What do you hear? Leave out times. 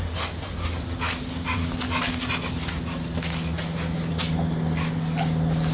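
American Bully dog panting, with short sharp breaths and scuffs.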